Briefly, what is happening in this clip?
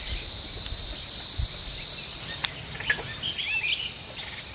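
Insects keeping up a steady, high-pitched chorus, with small birds chirping over it. Now and then comes a sharp click of garden scissors snipping through cherry tomato stems.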